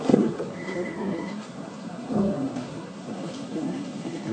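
LiftMaster 3850 garage door opener, running on its battery backup, closing the door with a steady rumble, mixed with rain and rolls of thunder. Two faint high beeps come about half a second in and about three and a half seconds in.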